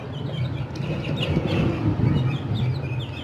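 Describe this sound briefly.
Chicks and ducklings feeding, with many short, overlapping peeps and chirps.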